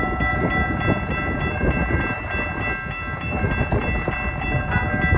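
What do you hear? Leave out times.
Commuter train sounds with wind buffeting the microphone in uneven low gusts.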